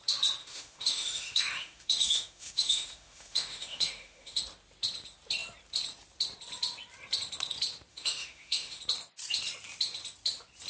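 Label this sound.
squeaky shoes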